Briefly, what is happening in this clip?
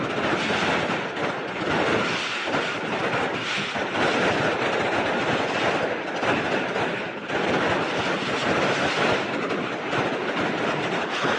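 A continuous, rapid barrage of bangs and crackles from fireworks and firecrackers going off together. These are aerial fireworks that have toppled over and are bursting at street level instead of in the sky.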